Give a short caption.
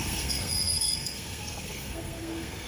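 Steam locomotive running slowly in towards the station with a steady low rumble.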